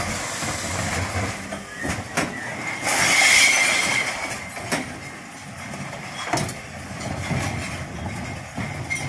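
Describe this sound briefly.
Refuse truck with a Faun Variopress body and Zoeller rotary lifters working at the rear: engine and lifter hydraulics running while bins of mixed glass, cans and plastic are emptied into the hopper.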